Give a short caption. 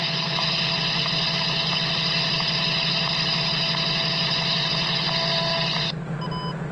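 Steady loud hiss of radio static with a low hum beneath, from a handheld radio-noise ghost-hunting device.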